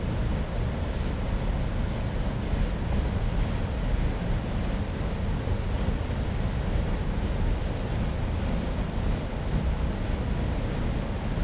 Gdańsk, Poland, at the old watermill
some waterfall at the old watermill
14 August, 11:40